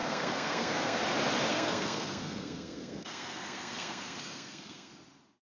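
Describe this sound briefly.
Small waves breaking and washing up a sandy beach.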